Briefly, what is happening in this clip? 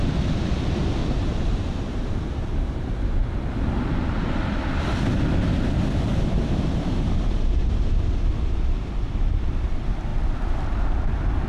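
Waves breaking on a stony beach, with strong wind noise buffeting the microphone.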